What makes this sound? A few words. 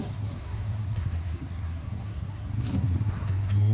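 boiling water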